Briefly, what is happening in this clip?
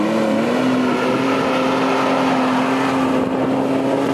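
Toyota 4Runner's engine working hard in soft dune sand.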